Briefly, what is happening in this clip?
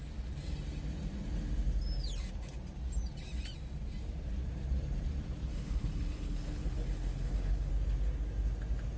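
Steady low rumble of engine and road noise heard from inside a moving vehicle.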